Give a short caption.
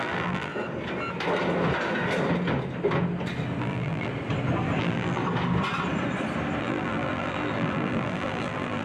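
Excavator demolition: steady crunching, scraping and clanking of debris being torn and broken.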